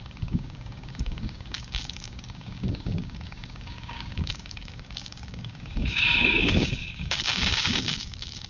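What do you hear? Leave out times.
Netafim MegaNet rotating impact sprinkler running: a string of short, irregular ticks from the rotating head.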